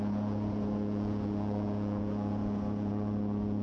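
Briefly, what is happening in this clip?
Airboat's engine and air propeller running steadily at cruising speed.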